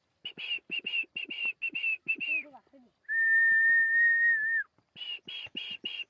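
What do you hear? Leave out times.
A person whistling in a repeating pattern: a long, steady note.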